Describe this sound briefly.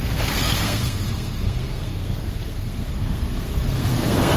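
Water jets from a Ryko Radius HT touchless car wash spraying onto the car, heard from inside the cabin. The spray comes in passing surges: two shorter ones early on.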